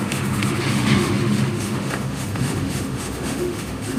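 Hands screwing a threaded, O-ringed brass fitting clockwise into the black tube of a Precihole PX100 PCP air rifle: faint rubbing and scraping of metal and rubber with a few small clicks, over a faint low hum.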